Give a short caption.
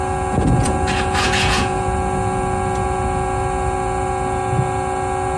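A steady hum made of several held tones.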